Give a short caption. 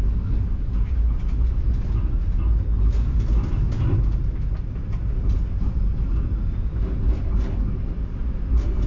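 Toronto TTC streetcar running along its tracks, heard from inside the car: a steady low rumble of wheels on rails and running gear, with scattered short knocks and rattles.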